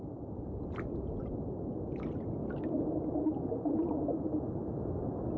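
Muffled underwater ambience: a steady low rush, with a few faint gurgling, wavering tones and soft ticks.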